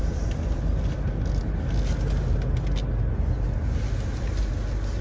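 Car on the move: a steady low rumble of engine and road noise.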